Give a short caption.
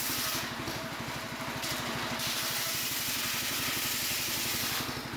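Homemade table circular saw ripping firewood logs lengthwise, its drive engine running steadily throughout.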